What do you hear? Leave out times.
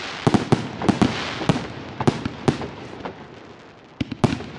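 Fireworks display.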